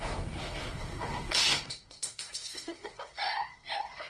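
A utility knife slitting the plastic and cardboard of a toy-car blister pack, one short loud rasp about one and a half seconds in. Near the end, a child giggles in short bursts with rising pitch.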